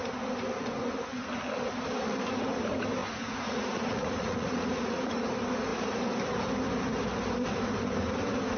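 Honeybees buzzing over an open hive, a steady hum from many bees at once, as they are smoked down off the top bars. One short knock stands out near the end.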